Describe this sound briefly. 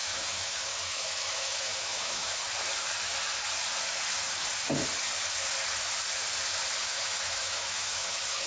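Spice masala sizzling steadily in hot oil in a non-stick kadai over a low gas flame while a silicone spatula stirs it, the masala being cooked through in the oil.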